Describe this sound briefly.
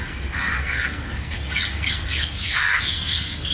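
A flock of rose-ringed parakeets calling: many short, harsh, shrill calls overlapping without a break, a few louder ones standing out.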